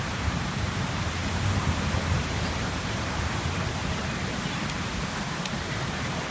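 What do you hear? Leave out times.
Fountain jets splashing into a pool: a steady rushing hiss of water. Underneath it.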